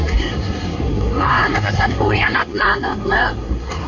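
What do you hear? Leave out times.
Gulls calling overhead: scattered faint calls.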